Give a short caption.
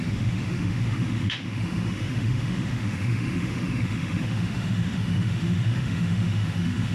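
A steady low rumble, with a few sharp clicks of a metal fork against a ceramic bowl as salted egg yolks are mashed.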